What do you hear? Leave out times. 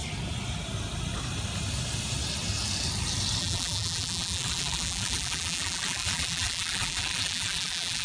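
Liquid nitrogen poured into a dish around a superconductor disc, boiling off with a steady hiss as it hits the warm material.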